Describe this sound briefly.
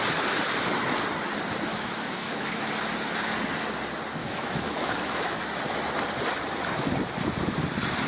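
Strong wind buffeting the camcorder's microphone, over the wash of small choppy waves. It runs steady.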